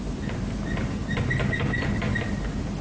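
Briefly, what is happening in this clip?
Whiteboard marker writing.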